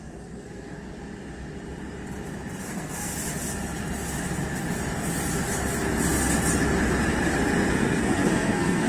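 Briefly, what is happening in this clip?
A Škoda-built ChS7 electric locomotive and its passenger coaches roll past on the rails, the rumble growing louder as the locomotive comes close and passes.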